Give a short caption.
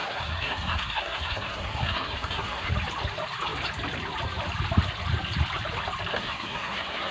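Steady trickle of running water.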